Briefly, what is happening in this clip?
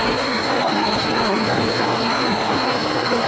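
Shallow forest stream running over rocks, a steady rushing.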